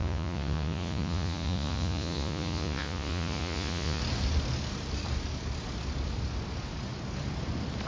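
A motor vehicle's engine running close by with a steady low hum. A swell of engine and road noise peaks about halfway through, as a vehicle goes by.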